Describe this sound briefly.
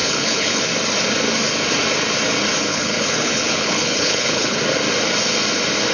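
Eurocopter EC 135 helicopter running on the ground with its rotor turning.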